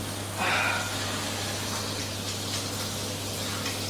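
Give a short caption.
Water running steadily in a tiled washroom.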